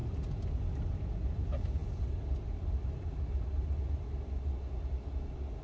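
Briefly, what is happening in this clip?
Steady in-cabin driving noise of a 2001 Suzuki Swift with its 1.3-litre four-cylinder engine.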